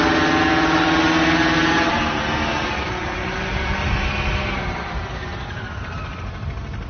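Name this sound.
paramotor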